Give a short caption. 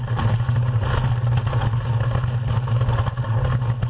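Iceboat running fast over ice: a steady, loud rumble from the steel runners on the ice and the hull, mixed with wind noise on the onboard camera.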